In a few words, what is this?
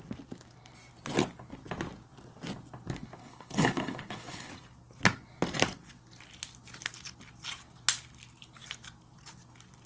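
slime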